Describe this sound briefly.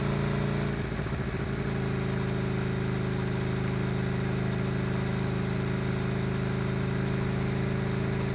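Motorcycle engine running steadily under way, heavily mixed with wind and road rush on a camera mounted by the rear wheel. The engine note shifts briefly a few times.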